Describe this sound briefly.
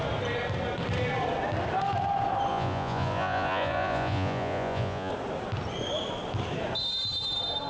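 Voices of players and spectators echoing in a sports hall, with a volleyball bounced on the wooden court floor before a serve, heard as scattered sharp knocks.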